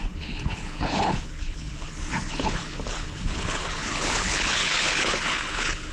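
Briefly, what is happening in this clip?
Snowboard sliding and scraping over groomed snow.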